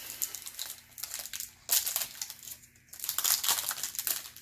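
A trading card pack's wrapper crinkling as it is handled and opened, in irregular crackling bursts, loudest about two seconds in and again from about three seconds on.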